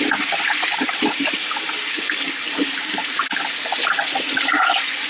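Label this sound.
water tap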